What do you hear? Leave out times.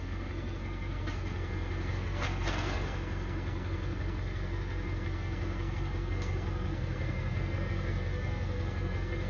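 A truck engine idling steadily.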